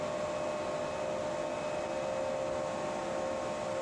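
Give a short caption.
Steady machine and air-handling noise of a battery production hall: an even blowing hiss with several steady hum tones.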